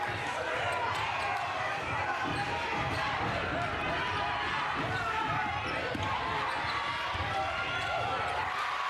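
Basketball bouncing on a hardwood gym floor, repeated thuds as it is dribbled, over a steady hubbub of spectators' and players' voices echoing in the gym.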